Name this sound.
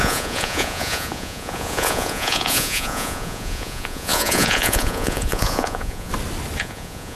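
fishing pole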